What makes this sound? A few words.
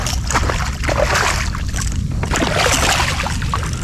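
fish splashing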